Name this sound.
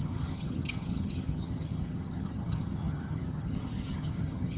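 paper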